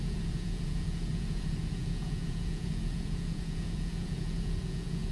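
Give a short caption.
Steady, loud drone of running machinery, a low even hum that does not change.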